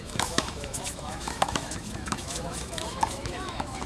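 One-wall handball rally: a small rubber ball smacking sharply off bare hands, the wall and the court a few times at irregular intervals, the loudest about one and a half seconds in, with players' footsteps scuffing on the court.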